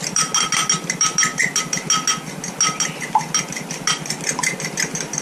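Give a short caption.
A fork whisking a beaten egg in a bowl.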